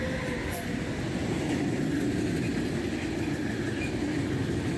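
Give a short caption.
Electric-hauled freight train of hooded steel-coil wagons passing close by at speed: a steady rumble and rattle of wheels on the rails.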